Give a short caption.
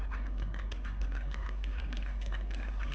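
Qwertykeys QK60 mechanical keyboard, with an acrylic top case, aluminium plate and lubed and filmed TTC Heart switches, being typed on fast in several bursts of rapid keystrokes with short pauses between.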